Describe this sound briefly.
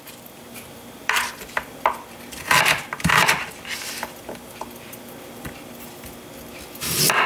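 Chef's knife chopping peeled ginger root on a wooden cutting board: runs of sharp knocks.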